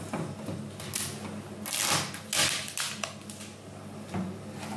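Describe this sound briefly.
Protective plastic film being peeled off a new front-loading washing machine and crumpled, in a series of short rustling, crinkling strokes.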